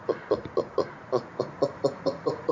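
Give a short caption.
Gibbons singing: a string of whooping notes that swoop up and down, a few rising notes.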